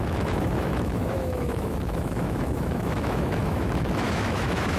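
Steady wind buffeting the microphone on a moving speedboat, over the boat's running motor.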